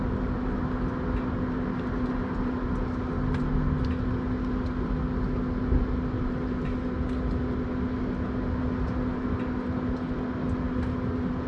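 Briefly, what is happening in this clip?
A steady mechanical hum with a constant low tone, such as a motor or fan unit.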